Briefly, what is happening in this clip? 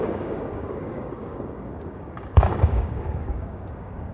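Fireworks going off one after another.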